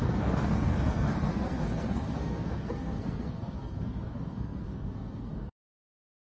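CSX freight train's cars rolling past on the rails, a steady rumble that slowly fades as the train moves off, then cuts off abruptly about five and a half seconds in.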